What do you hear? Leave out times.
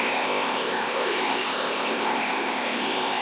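Pneumatic straight-line sander running steadily, its air motor humming over the hiss of sandpaper rubbing across body filler on a steel fender to knock the filler down.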